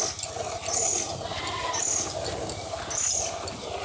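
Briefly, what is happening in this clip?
Cow being milked by hand into a bowl.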